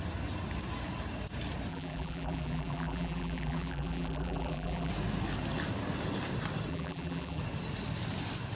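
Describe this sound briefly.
Outdoor ambience.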